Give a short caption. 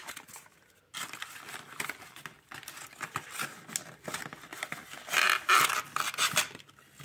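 Cardboard gift box and packaging being opened and handled: irregular rustling, scraping and crackling as the lid comes off and a small product box is taken out.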